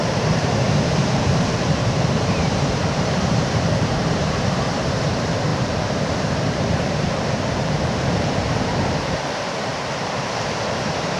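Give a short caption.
Ocean surf washing onto a beach.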